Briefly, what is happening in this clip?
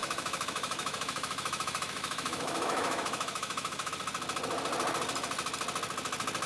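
Motocultor (two-wheel walking tractor) engine running steadily while pulling a loaded trailer, a fast even chugging.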